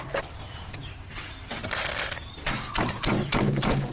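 Wooden pestle pounding green chilies in a wooden mortar: a steady run of dull thuds, about three to four a second, starting about two and a half seconds in.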